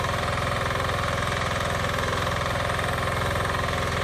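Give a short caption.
Single-cylinder Weima diesel engine of a BSR 1100 BE walk-behind tiller running steadily under load as its rotary tines work through the soil.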